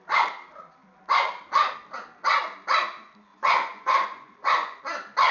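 Shar-pei puppy play-barking at a tennis ball: about ten short, sharp barks, several coming in quick pairs.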